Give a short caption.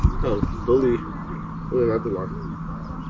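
Brief snatches of faint speech from people talking, over a steady low rumble.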